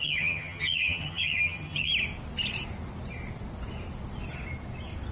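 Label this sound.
robin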